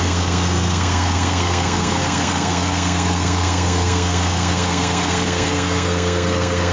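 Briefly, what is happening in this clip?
Engine of a 10 gallon-per-minute pressure washer running steadily, a constant low hum with a steady hiss over it.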